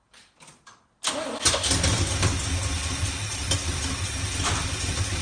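Small-block Chevy 350 V8 cranking briefly on the starter about a second in, catching almost at once and then running steadily. It starts and runs on its newly replaced HEI distributor, so the no-spark, no-start fault is cured.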